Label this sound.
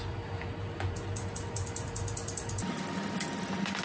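sieve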